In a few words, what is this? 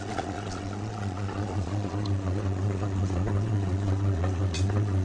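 meat grinder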